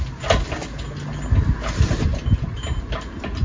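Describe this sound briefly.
Scattered metallic clanks and knocks from a 200Tdi diesel engine hanging on a chain from a hydraulic engine crane as it is moved and lowered, over a steady low rumble.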